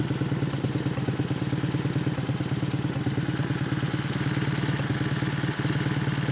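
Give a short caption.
Dněpr K-650 motorcycle's flat-twin engine idling steadily.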